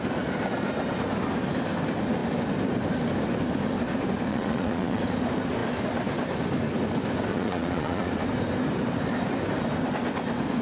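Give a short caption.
Union Pacific freight train of covered hopper cars rolling past at speed: a steady, unbroken noise of steel wheels on rail and passing cars.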